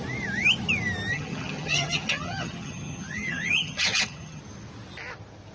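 Ringneck parakeets calling: whistled notes that swoop up and down, twice, with short harsh squawks about two and four seconds in.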